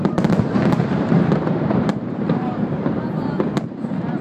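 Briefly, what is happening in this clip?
Aerial fireworks display.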